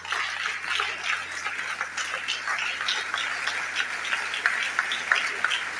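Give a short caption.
An audience applauding: many hands clapping at an even, steady level.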